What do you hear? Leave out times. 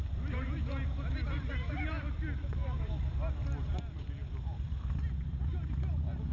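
Wind rumbling on the microphone, with distant shouting voices of players and spectators at a youth football match.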